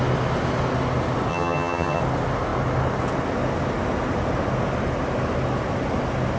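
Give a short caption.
Diesel freight locomotive's multi-chime air horn sounding the grade-crossing signal: two long blasts, a short one and a long one.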